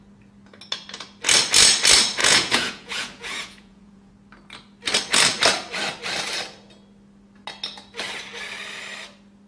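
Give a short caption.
Cordless impact driver hammering, undoing the head bolts of an aluminium-finned compressor cylinder head.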